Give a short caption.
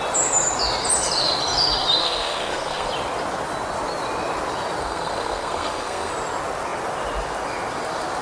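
Birds chirping and trilling on and off over a steady background hiss.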